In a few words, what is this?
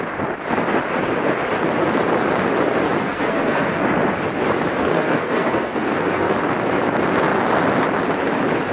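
wind and skis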